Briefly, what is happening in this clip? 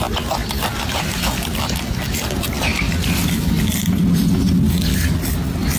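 Golden snub-nosed monkey chewing a piece of raw carrot close up: a run of small, crisp crunches and clicks.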